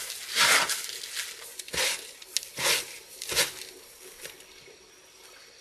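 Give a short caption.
Dry breadcrumbs crunching and rustling as raw chicken drumsticks are pressed and turned in them by hand.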